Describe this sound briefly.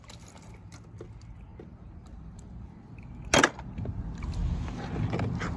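Water sloshing and dripping as toys are handled in it, with scattered sharp clicks and knocks.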